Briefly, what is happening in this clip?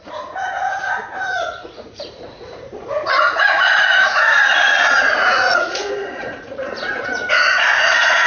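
Roosters crowing again and again, one long crow after another with short pauses between.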